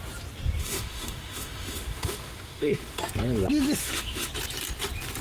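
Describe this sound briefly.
Heavy cleavers chopping through raw fish flesh and bone onto wooden log chopping blocks.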